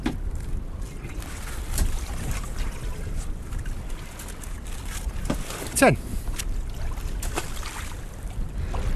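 Steady low rumble of wind and boat noise on open water, with a few sharp knocks as a plastic-mesh lobster pot is handled. There is a short falling squeak about six seconds in.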